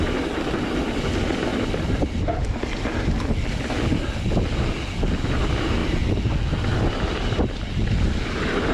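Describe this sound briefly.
Mountain bike riding fast down a dirt flow trail: wind rushing over the microphone, with the tyres rolling on dirt and the bike rattling over bumps.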